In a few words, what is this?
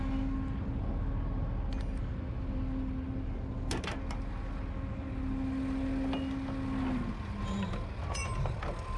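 wheel loader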